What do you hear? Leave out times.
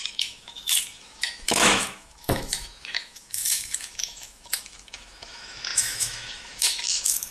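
Cured polyurethane foam being scraped and cut off a foam applicator gun with a utility knife and picked off by hand: scattered clicks, scrapes and crackles.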